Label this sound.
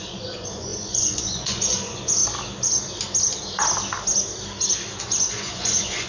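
bird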